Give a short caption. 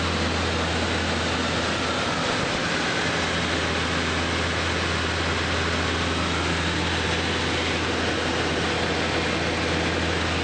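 Steady engine drone inside the cabin of a small passenger aircraft: a strong low hum with a fainter steady tone above it and an even hiss over the top.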